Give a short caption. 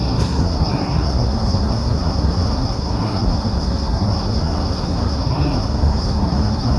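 Steady chorus of insects: a continuous high-pitched trill with a few faint chirps, over a constant low rumble.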